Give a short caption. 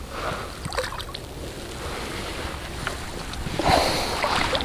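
Hooked rainbow trout splashing at the surface of the lake as it is drawn into a landing net, in several short bursts.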